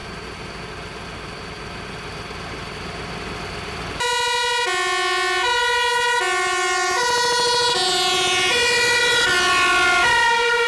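Fire engine's two-tone siren sounding as the truck drives off, alternating evenly between a high and a low note and dropping slightly in pitch as it passes close. It starts about four and a half seconds in, after a steady engine rumble.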